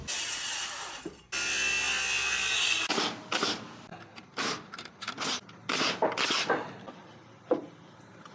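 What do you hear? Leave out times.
Power saw cutting lumber in several separate runs, one of them with a steady whine.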